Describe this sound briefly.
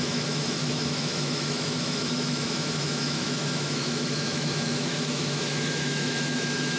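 Steady hum and whir of power-cable production machinery, with a thin, steady high whine running through it.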